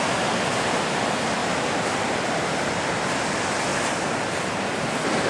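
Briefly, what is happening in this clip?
Ocean surf breaking on a sandy beach: a steady, even rush of waves with no let-up.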